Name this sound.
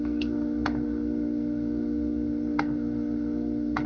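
computer mouse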